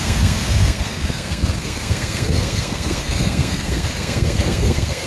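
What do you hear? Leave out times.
Water spilling over a low concrete weir in a canal, a steady rushing.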